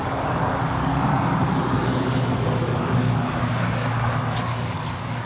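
An engine passing by: a steady low drone that swells to its loudest around the middle and eases off toward the end.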